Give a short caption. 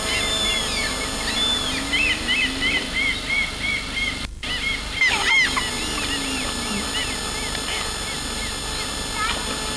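Birds calling at a lake.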